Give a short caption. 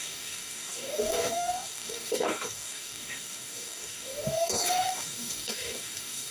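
A metal spatula scraping and clanking irregularly against a steel wok as meat and vegetables are stir-fried, over a faint steady sizzle of the food in hot oil.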